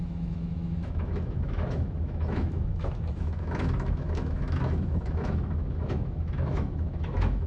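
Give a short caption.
Pickup truck engine running steadily at low revs while it backs up to a gooseneck trailer.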